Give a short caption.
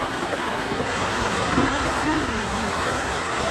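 Small, calm sea waves washing onto a beach.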